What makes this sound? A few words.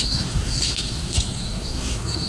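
chirping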